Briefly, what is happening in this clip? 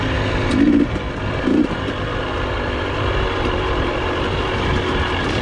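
GasGas EC300 two-stroke dirt bike engine running while the bike is ridden, heard from the rider's own camera.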